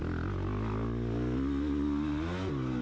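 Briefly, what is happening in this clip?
450 motocross bike's four-stroke engine revving up and dropping off again and again as it is ridden hard around the track, the pitch climbing through each burst of throttle and falling back as the rider shuts off, with some clatter and scraping.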